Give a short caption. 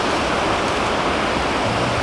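Steady rush of the Linville River's flowing water.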